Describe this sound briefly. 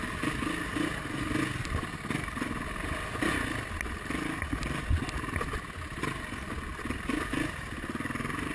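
Dirt bike engine revving up and down as the bike is ridden over rough trail, with scattered knocks and clatter from bumps.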